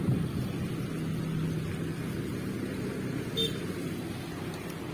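Steady low hum of motor-vehicle engines from road traffic, with a faint brief click partway through.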